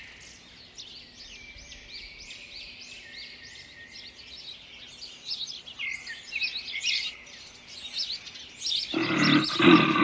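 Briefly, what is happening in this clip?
Many small birds chirping and trilling continuously.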